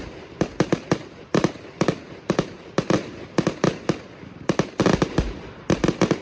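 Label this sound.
fireworks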